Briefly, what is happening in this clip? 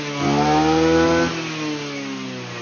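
Maruyama MBS2630 26cc two-stroke brush cutter engine revved up and down in a few quick bursts with no load on the blade.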